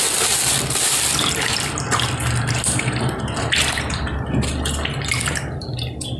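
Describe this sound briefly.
Peeled potatoes being washed by hand in a stainless steel bowl of water.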